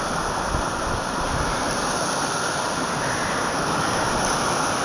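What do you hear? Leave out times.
Surf breaking and washing on a rocky shore, a steady rushing noise.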